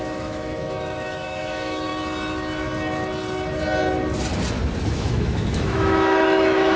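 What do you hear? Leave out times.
Diesel freight locomotive passing close.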